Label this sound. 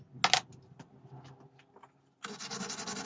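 metal file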